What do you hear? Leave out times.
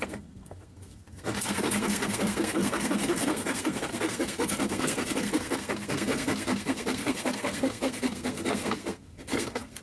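Handsaw cutting through a weathered wooden pallet board in quick back-and-forth strokes, in several long runs with pauses between.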